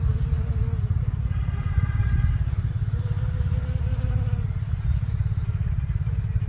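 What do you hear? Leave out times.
Honey bees buzzing faintly now and then as they forage on black cumin flowers, over a steady low rumble.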